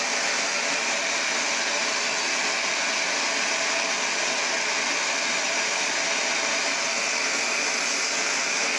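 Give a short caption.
LPG gas torch burning with a big flame, a loud, steady, even rushing hiss, as it heats a copper boiler up towards red heat for silver soldering.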